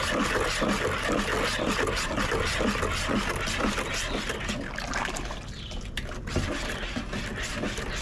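A pitcher of fruit drink with sugar and ice being stirred: liquid swishing in quick repeated strokes that ease off about halfway through, with a few knocks later.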